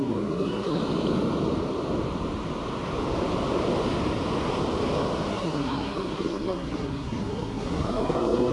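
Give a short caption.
Surf breaking and washing up a sandy beach, swelling and easing as each wave comes in, with wind rumbling on the microphone.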